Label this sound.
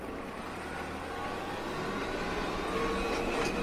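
tractor engine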